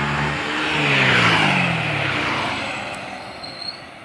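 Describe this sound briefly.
A motor vehicle driving past close by on a road: its engine hum swells and drops in pitch as it goes by.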